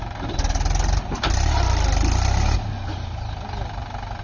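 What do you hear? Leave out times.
Mahindra 575 DI tractor's diesel engine running under heavy load and being revved hard in about five bursts, dropping back to a lower steady run between them.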